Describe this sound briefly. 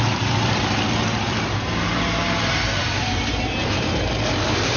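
Big mud truck engines revving hard under load during a truck tug-of-war.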